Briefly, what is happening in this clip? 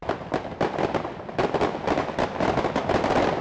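Aerial fireworks display.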